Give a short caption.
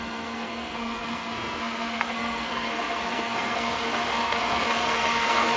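Diesel locomotives at the head of a container train approaching, a steady engine hum growing steadily louder as they come on.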